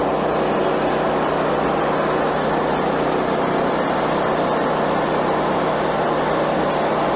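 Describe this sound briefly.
Small gas engine of a Woodland Mills portable bandsaw sawmill running steadily at high speed.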